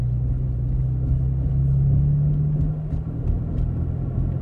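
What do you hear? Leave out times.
Car engine and road rumble heard from inside the moving car's cabin.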